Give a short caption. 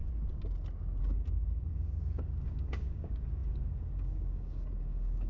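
Nissan GU Patrol's LS3 V8 engine running steadily at low revs while crawling over a muddy track.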